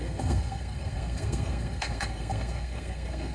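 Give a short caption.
Safari vehicle's engine running steadily as it drives along a forest track, with a few sharp clicks.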